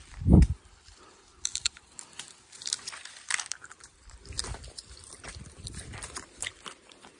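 Footsteps crunching over dry leaves and twigs, with irregular crackles and snaps from brushing through dry stalks and weeds. A single low thump about half a second in is the loudest sound.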